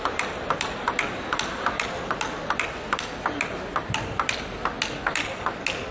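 Table tennis ball rally: the ball clicking alternately on the table and off the rubber of the players' bats in a steady, unbroken exchange, about four to five clicks a second.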